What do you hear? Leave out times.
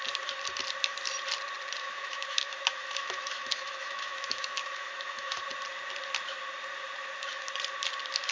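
Plastic Rubik's cube layers being turned by hand: quick irregular clicking and clacking in flurries, over a steady background hum.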